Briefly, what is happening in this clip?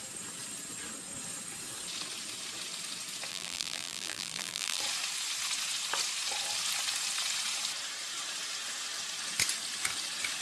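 Scattered clicks and crackles of raw tiger prawns being peeled and handled.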